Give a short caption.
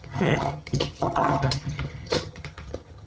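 Hard plastic pieces of a Hasbro Potato Head toy clicking, knocking and rubbing as they are pushed and lined up onto the body's peg holes. A few sharp clicks stand out.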